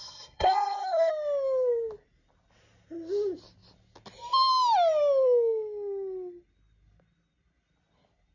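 A high, squealing voice makes two long calls, each sliding steadily down in pitch, with a short wobbly squeak between them. It is playful noise-making over a shoe held up to the face.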